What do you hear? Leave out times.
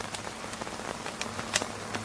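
Steady rain pattering on a tent roof.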